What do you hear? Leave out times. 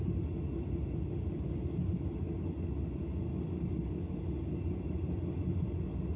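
Passenger train running on the track, heard from aboard: a steady rumble of wheels on the rails that does not let up.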